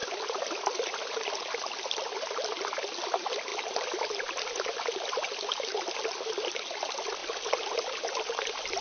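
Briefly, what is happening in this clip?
Shallow stream running over rocks: a steady, even rush of water with little deep rumble.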